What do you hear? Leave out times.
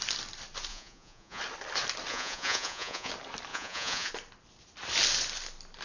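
Parchment paper crinkling and rustling as it is peeled and unrolled from a rolled sponge cake.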